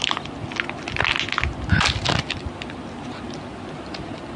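Plastic packaging handled close by, crackling and crinkling in a string of sharp crackles that die away about halfway through.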